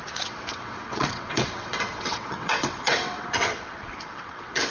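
Honda Civic EG hatchback's hood being released, lifted and propped open: a series of sharp clicks and metallic knocks from the latch and prop rod, with a brief ringing note from the metal a little past the middle.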